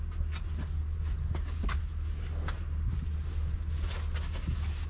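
Pond underlay fleece (260 GSM) being unrolled and handled across the concrete pond floor: scattered rustles and scrapes, with one thump about two seconds in, over a steady low hum.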